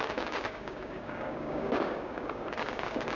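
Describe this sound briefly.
Firecrackers going off.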